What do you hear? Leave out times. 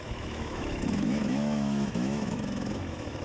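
Two-stroke KTM enduro motorcycle engine revving up and down in short bursts as it climbs a rocky gully at low speed.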